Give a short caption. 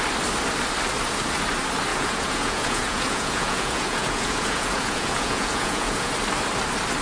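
Steady rain falling: an even, unbroken hiss of drops with a few sharper drop ticks scattered through it.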